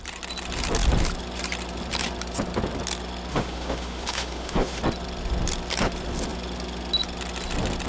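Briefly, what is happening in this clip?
8mm film projector running: a steady low motor hum under hiss.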